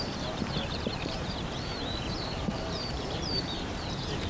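Small birds twittering, a busy run of short, high chirps and whistles, over steady outdoor background noise, with a few soft knocks, one about a second in and a sharper one near the middle.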